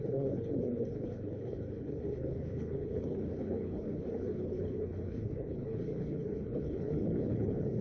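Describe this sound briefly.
Motorcycle engine running while riding slowly, its pitch rising and falling with the throttle.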